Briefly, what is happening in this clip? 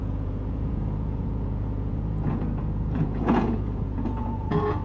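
Mini excavator's engine running steadily while its hydraulic arm and bucket work a large limestone block into place.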